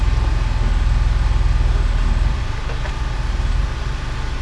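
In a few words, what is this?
excavator engine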